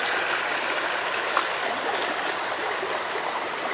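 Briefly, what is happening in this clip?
Water splashing and dripping around a paddled inflatable canoe.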